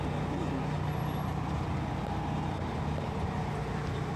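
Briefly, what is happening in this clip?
Detroit Diesel Series 60 inline-six diesel of an MCI D4000 coach bus, heard running from inside the bus.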